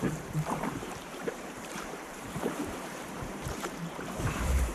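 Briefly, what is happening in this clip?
Fast river water rushing and splashing past a drifting raft, with wind buffeting the microphone and a few light knocks.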